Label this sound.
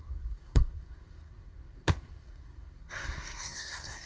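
room tone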